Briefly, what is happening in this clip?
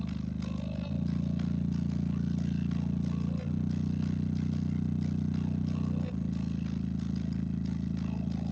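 JBL Charge 4 Bluetooth speaker's woofer playing a bass test track at 94% volume in low frequency mode, driven to hard excursion.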